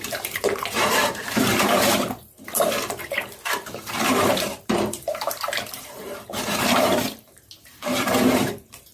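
Metal ladle stirring thin sambar in an aluminium pot: the liquid sloshes in repeated strokes about once a second, stopping near the end.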